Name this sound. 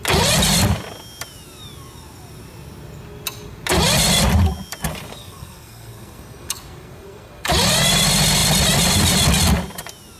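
outboard motor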